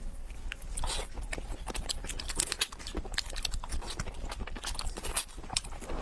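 Close-miked eating sounds: cooked shrimp shells crackling as they are peeled by hand, mixed with wet chewing, in a dense, uneven run of sharp clicks.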